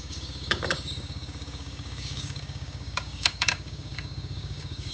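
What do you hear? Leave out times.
Scattered small clicks and taps of a screwdriver and screws on a laptop's plastic bottom cover, over a steady low rumble.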